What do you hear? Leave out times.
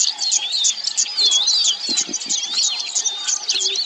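Dense chorus of birds chirping and whistling, with rapid repeated chirps and short rising and falling whistles throughout. A few faint low snaps come through now and then.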